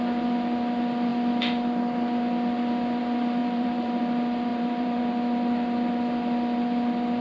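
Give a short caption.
A steady, even hum holding one pitch with its overtones, with a couple of faint clicks.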